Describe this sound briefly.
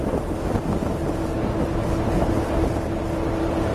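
A boat's engine running steadily while underway.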